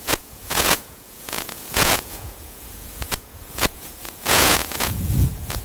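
About half a dozen sharp, irregularly spaced taps of a stylus on an interactive display screen as slides are paged through, then a longer rustle with a low rumble just past four seconds in.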